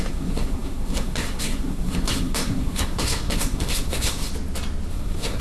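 A deck of astrological oracle cards being shuffled hand over hand, a quick irregular run of soft card flicks and slaps, several a second and busiest near the end.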